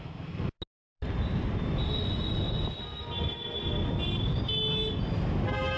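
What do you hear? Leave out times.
Busy city road traffic with motorcycles and cars, and vehicle horns honking.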